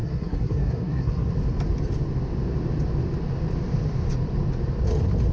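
Steady low rumble and hiss on the flight deck of a Boeing 777, with a few faint clicks.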